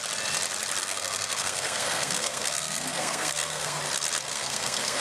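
Demolition derby car engines running hard at high revs, a fast rattling exhaust note, with the pitch rising a few times about two to three seconds in as the drivers rev while pushing against each other.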